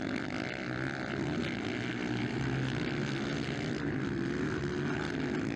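Several motocross bikes' engines running hard in a race, pitch rising and falling as the riders work the throttle.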